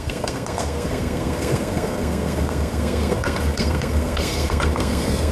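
Scattered light metal clicks and taps of a hand tool turning screws in a handlebar clamp, over a low steady hum.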